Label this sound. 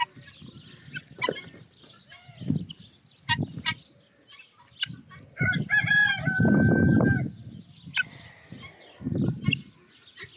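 rooster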